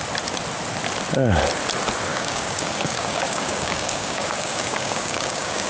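Hail and rain pelting the bushes and ground: a steady hiss dotted with many sharp ticks of individual hailstone hits. About one and a half seconds in, one short, loud sound drops steeply in pitch.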